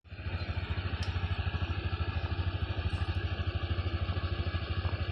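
Motorcycle engine idling close by: a fast, even putter of about a dozen beats a second.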